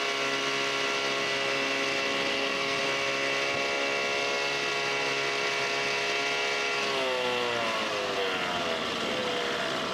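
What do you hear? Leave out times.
1987 Johnson 6 hp two-stroke outboard motor pushing the boat at speed on a test run after a carburettor swap to cure bogging.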